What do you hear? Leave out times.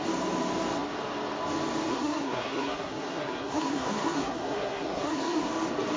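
HP Latex large-format inkjet printer running a print job.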